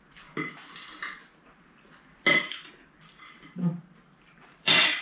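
Metal cutlery clinking and scraping on plates during a meal: a few separate sharp clinks, the loudest two near the end.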